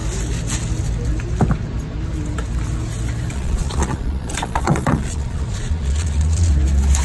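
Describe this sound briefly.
Florist's hand pruners and leatherleaf fern stems being handled against a glass vase and wooden work table.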